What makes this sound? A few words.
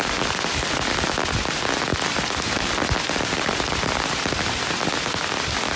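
rain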